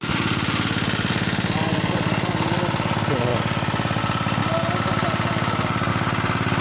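Small engine running steadily with a fast, even beat, cutting in after a moment of silence at the start. It is the motor of the pump sucking the water out of the pond.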